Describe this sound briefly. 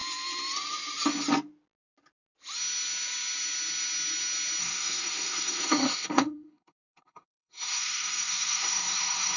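Cordless drill boring holes through the thin sheet steel of a stove panel.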